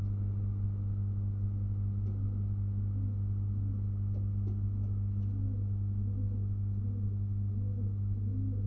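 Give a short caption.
Domestic pigeon cooing.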